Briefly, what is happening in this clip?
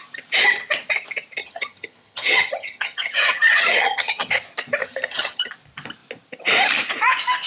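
Two girls laughing uncontrollably in several breathy fits with short gaps between.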